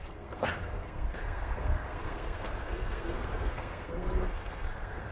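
Strong wind buffeting the microphone with a deep, uneven rumble, over water sloshing against the boat; a single sharp knock about half a second in.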